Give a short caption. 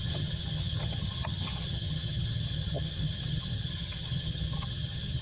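Steady, even chorus of insects shrilling on a high pitch, over a low steady rumble.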